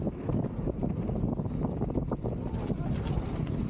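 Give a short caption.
Canyon Torque enduro mountain bike ridden fast along a dirt trail: tyres rumbling over the ground while the bike rattles and clatters over bumps, with wind buffeting the microphone.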